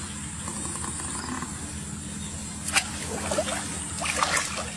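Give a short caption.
Splashing and sloshing of shallow pond water as a person wades in and plunges a woven basket fish trap.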